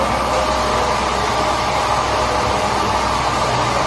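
Steady mechanical whirring with a constant hum, from running machinery, unchanging throughout.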